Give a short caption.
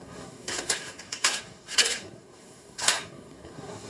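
Stainless steel pot and its lid clanking as the lid is lifted off and handled, with a spoon clinking against the metal: about six sharp metallic clinks, spaced unevenly.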